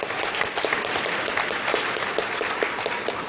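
Audience applauding, with one or two nearby clappers standing out as sharp, evenly paced claps over the crowd's spread of many hands; the applause dies away near the end.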